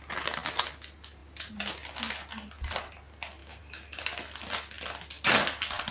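Plastic packet of cheese crinkling and rustling as it is handled and opened, in many short irregular crackles, with the loudest rustle near the end.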